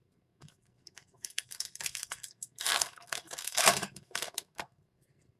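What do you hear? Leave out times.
Foil wrapper of a hockey card pack being torn open and crinkled.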